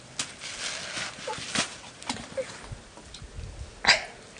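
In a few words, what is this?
plastic bag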